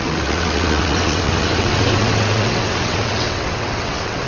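A road vehicle's engine running as it passes, a low rumble over a noisy hiss, loudest about two seconds in and then easing off.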